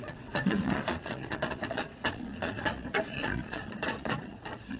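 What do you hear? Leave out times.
Aluminium grain scoop scraping and digging into pig feed in a steel tractor loader bucket, with grain rattling and pouring off the shovel. The scrapes and clicks come in an irregular run, a few stronger strokes standing out.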